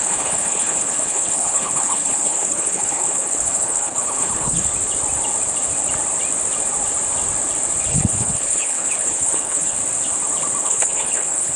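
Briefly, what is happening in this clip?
Steady, high-pitched insect chorus with scattered faint chirps.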